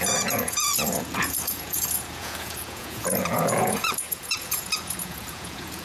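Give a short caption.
Two dogs play-fighting, with irregular bursts of growling and barking broken by short pauses.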